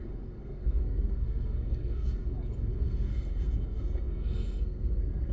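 Low steady rumble of a car idling, heard inside the closed cabin, with a faint steady hum over it. It dips briefly and comes back up about half a second in.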